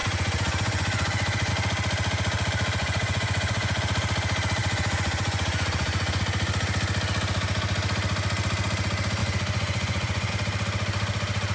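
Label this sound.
motorcycle engine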